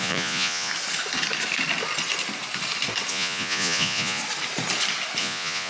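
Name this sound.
footsteps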